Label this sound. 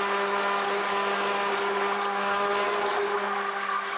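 stick blender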